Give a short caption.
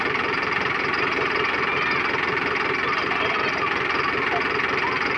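Mahindra Arjun 555 DI tractor's four-cylinder diesel engine running steadily, heard close up beside its fuel injection pump.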